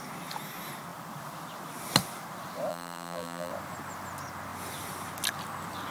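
A golf club hitting sand and ball in a bunker shot: one sharp thwack a little over two seconds in, with two fainter clicks later on. Faint bird chirps in the background.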